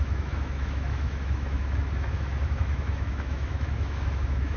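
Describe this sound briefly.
Steady low rumble of a moving boat, with water washing past and wind buffeting the microphone.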